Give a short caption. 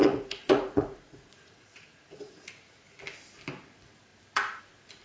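Sticky homemade gummy-bear and cornstarch slime being stretched, pulled off the table and pressed down by hand.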